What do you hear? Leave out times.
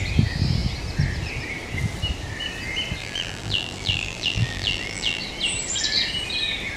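Small songbirds chirping and trilling on and off over a steady outdoor hiss.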